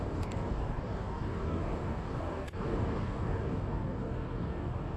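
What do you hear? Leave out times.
Steady low industrial drone with a constant hum, from the bauxite ship loader and the moored bulk carrier being loaded.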